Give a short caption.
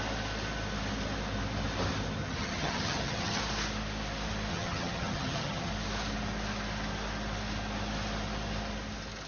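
Wind and a choppy sea rushing past a moving catamaran, over the steady low hum of its engine.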